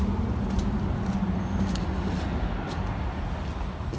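Pickup truck engine idling with a low, steady rumble through its dual sport exhaust, fading about halfway through. A few faint ticks are heard over it.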